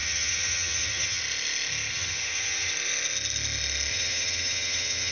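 Small twin-cylinder hot-air Stirling engine running steadily under its alcohol-lamp flame, a continuous rapid mechanical clatter of its crank and pistons. A low hum joins about three and a half seconds in.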